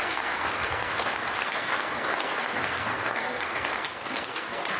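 Audience applauding: many people clapping steadily, easing slightly about four seconds in.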